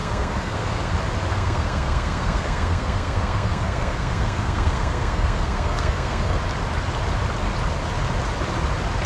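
Shallow creek water running over stones, a steady rushing noise.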